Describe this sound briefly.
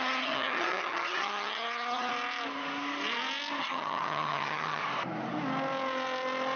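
Drift cars' engines revving hard, rising and falling in pitch as they slide sideways through a corner, with tyres screeching. Loud and continuous, with several engines heard one after another.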